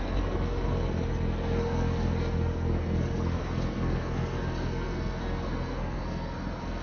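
Compact cab tractor with a front-mounted snowblower running steadily under load as it clears deep snow, its engine and blower making a loud, even noise.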